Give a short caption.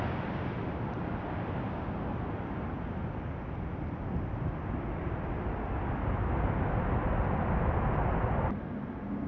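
Jet engines of a Boeing 787-9 twinjet passing.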